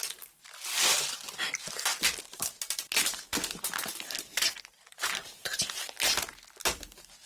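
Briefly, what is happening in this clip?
Close-miked handling of a plastic sheet and a candy packet.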